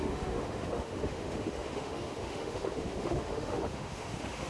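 Wind buffeting the microphone over the sound of ocean waves breaking and washing up the sand.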